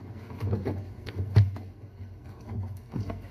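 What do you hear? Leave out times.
Packing tape on a cardboard box being slit with a small cutter and the flaps worked open: irregular scraping, rustling and sharp clicks.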